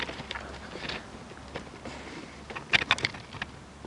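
Rustling and scattered clicks of a handheld camera being moved and handled, with a quick cluster of sharp clicks about three seconds in, over a low steady hum.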